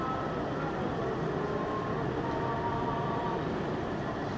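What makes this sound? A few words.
background noise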